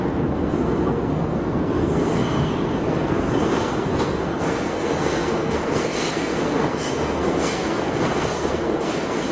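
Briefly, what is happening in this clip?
R142A subway train pulling into an underground station along the platform, its wheels clicking over rail joints, with some wheel squeal on the curved track.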